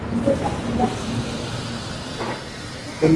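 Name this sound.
hiss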